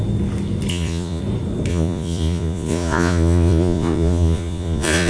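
Metal ladle stirring fish soup in a stainless steel pot: soft liquid swishing and faint scrapes, then two sharp clinks near the end.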